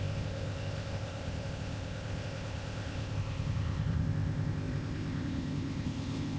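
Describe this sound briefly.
Small fibreglass runabout's motor running steadily underway: a low, evenly pulsing drone.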